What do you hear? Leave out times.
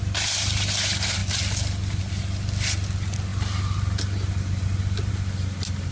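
2007 Ford Fusion's 3.0-litre V6 idling steadily at about 1,000 rpm, an even low hum.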